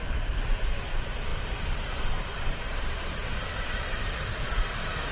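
Steady rushing rumble of a rider sliding down a wet fibreglass water slide, water and body running along the slide surface, with a thump near the end.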